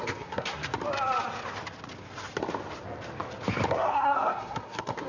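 Tennis rally: several sharp racket-on-ball strikes about a second apart, with a player's grunts on some of the shots.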